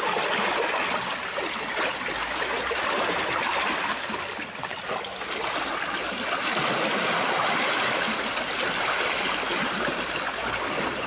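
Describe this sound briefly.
Small sea waves lapping and splashing against shoreline boulders.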